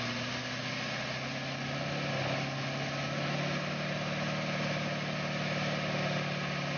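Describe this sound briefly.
Twin-turbo Chevy S10 engine under acceleration.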